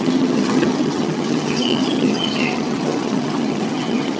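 Distant Boeing 787-9 airliner on approach, its jet engines heard as a steady low rumble with a faint hum. A few short high chirps come in about two seconds in.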